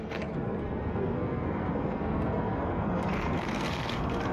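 A paper bakery bag crinkling as it is handled, most in a burst about three to four and a half seconds in, over steady street traffic noise.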